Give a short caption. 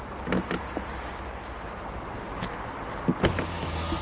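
Rear-door electric window of an Opel Grandland GSe running down and back up: a switch click.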